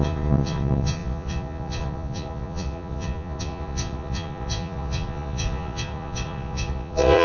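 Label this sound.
train horn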